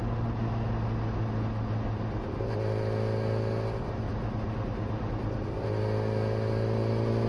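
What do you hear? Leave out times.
A road vehicle's engine running at a steady speed.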